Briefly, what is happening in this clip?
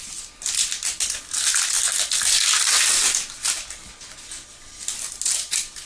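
Foil trading-card packs crinkling as they are handled and torn open by hand.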